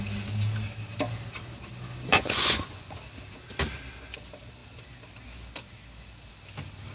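Small metal clicks and taps of a hand wrench working the terminal bolts of a motorcycle battery, with a short scrape a little under two and a half seconds in.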